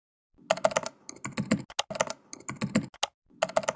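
Typing on a computer keyboard: bursts of rapid key clicks starting about half a second in, with brief pauses between the bursts.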